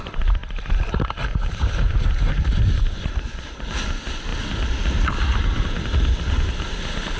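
Surf whitewater rushing and splashing close around a camera mounted on a bodyboard, with a steady low rumble of water and wind on the microphone. Several sharp splash hits stand out, the loudest near the end.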